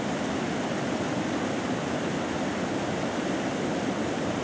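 Brown floodwater rushing steadily down the overflowing spillway of the Chuviscar dam and churning in the river channel below. The reservoir is full and spilling after prolonged heavy rain.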